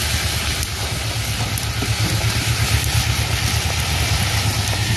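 Food sizzling in a wok over a wood-fired clay stove, with a steady low rumble underneath. A spatula scrapes in the wok near the end.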